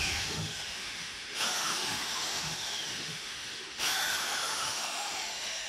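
Corded electric drill with a 6 mm metal drill bit drilling a pilot hole through plasterboard at a metal stud. The motor surges three times: at the start, about one and a half seconds in, and again about four seconds in, each time with a whine that falls in pitch.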